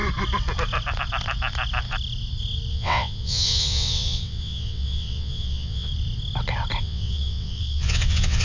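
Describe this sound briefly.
Crickets chirping steadily.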